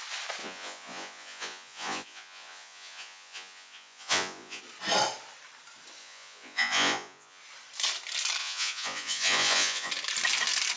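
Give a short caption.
Kitchen clatter: dishes and metal utensils knocking and clinking.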